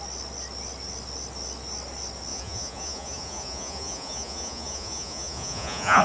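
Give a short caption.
Insects chirping faintly in a steady, rapidly pulsing high trill.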